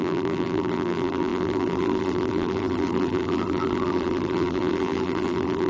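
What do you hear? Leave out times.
Steady outdoor rushing of the river and wind on a wildlife webcam's microphone, with a constant low hum throughout.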